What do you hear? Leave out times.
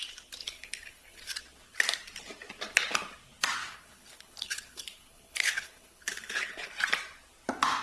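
Fresh eggs being cracked one after another into a mixing bowl: sharp taps of shell and the crunch of shells breaking open, at irregular intervals.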